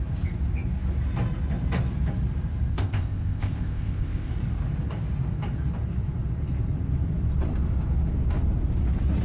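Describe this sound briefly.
Car driving over the Demerara Harbour Bridge, a floating pontoon bridge: steady road rumble with sharp knocks as the tyres cross the deck joints.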